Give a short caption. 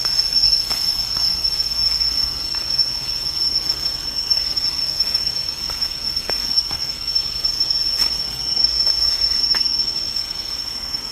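Insects in the trees keeping up a steady, high-pitched drone, with a low rumble and a few faint ticks underneath.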